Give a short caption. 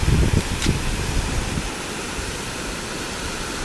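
Steady rush of floodwater in torrent heard from high above, with wind buffeting the phone's microphone in deep rumbling gusts a few times.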